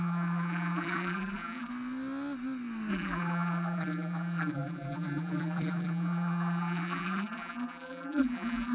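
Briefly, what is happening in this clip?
Racing car engine heard from the open cockpit during a hill-climb run, running hard with its pitch climbing and falling as the driver shifts gears and slows for bends.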